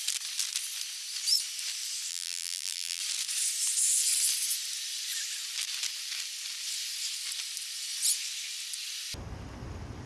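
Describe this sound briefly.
Soap foam in buckets fizzing and crackling softly as its bubbles burst and the foam slowly collapses: a faint, steady high hiss dotted with many tiny pops.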